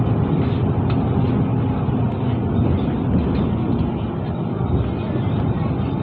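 Mercedes-Benz Citaro diesel city bus driving along, heard from inside the passenger cabin: a steady low drone of engine and road noise.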